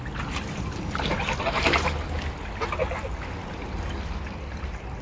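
Mallard ducks calling on a pond; partway through, a steady trickle of water from a garden hose running into a small plastic garden pond.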